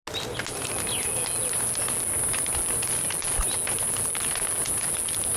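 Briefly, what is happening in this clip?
A small wood campfire crackling.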